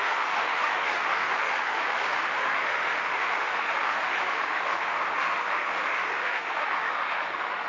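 A large audience applauding, a dense steady clapping that dies away near the end.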